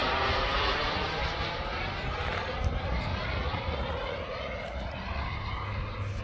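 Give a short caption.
KingTech K-210G4+ model jet turbine powering a radio-controlled BDX jet in flight.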